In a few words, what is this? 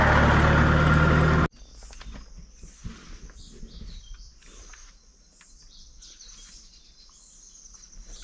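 vehicle engine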